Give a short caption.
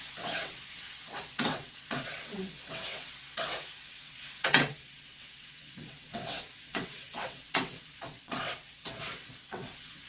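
Pieces of turkey breast sizzling in a frying pan while being stirred, the utensil clicking and scraping against the pan many times.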